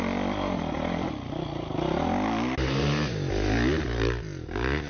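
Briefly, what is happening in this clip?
Dirt bike engines revving hard under load on a steep hill climb, the pitch repeatedly rising and falling as the throttle is opened and closed.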